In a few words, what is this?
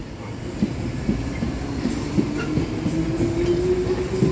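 subway train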